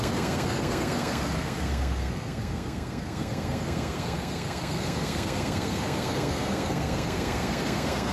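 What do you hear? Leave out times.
Ocean surf breaking and washing up a sandy beach in a continuous rush of noise.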